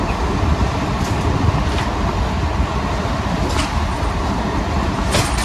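GE PTAC wall air conditioner running steadily, with a few faint ticks over the even machine noise.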